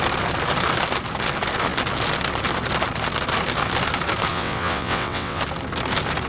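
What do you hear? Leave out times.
Heavy rain striking a moving vehicle's windscreen and body: a dense, steady, crackling hiss of drops, with road noise underneath.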